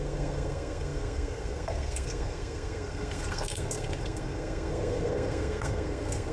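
Liquid pouring in a thin stream from a glass jug into a saucepan of cream and dripping, with three light clicks of glass.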